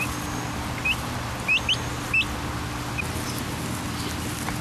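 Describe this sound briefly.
Ducklings peeping: short, high cheeps that come in scattered little clusters.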